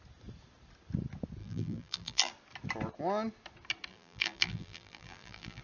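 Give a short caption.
Light metal clicks and scrapes of a hex key working the barrel clamp screws of a rifle chassis, under low voices.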